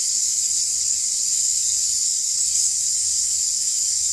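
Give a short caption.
Cicadas calling: a loud, steady, high-pitched buzz with no breaks.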